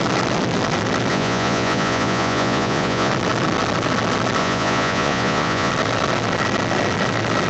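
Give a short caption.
Bell JetRanger III helicopter heard from inside the cabin on approach to a runway: its turbine and rotors make a steady, loud noise with a few steady whining tones.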